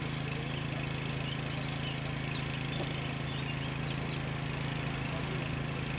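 A steady engine hum with an even, unchanging pitch, with faint short high chirps over it.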